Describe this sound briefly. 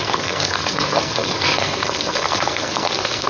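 Pot of banga (palm-nut) soup boiling, bubbling steadily with many small scattered pops.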